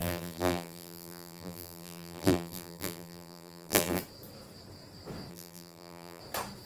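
Rendang spice paste frying in oil in a wok, spitting with irregular sharp pops, the loudest near the start and about two and a half and four seconds in.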